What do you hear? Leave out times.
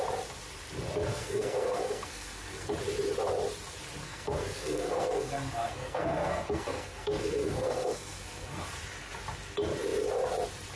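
Wooden spatula stirring and tossing penne in tomato sauce in a nonstick pot, scraping the pan with irregular knocks against it, over a light sizzle of the pasta frying.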